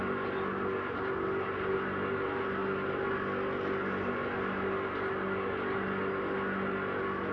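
Loud, steady mechanical drone: a dense hiss over a low hum that pulses in a slow, even rhythm.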